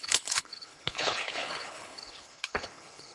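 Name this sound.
shotgun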